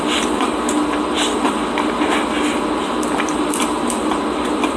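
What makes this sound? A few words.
room tone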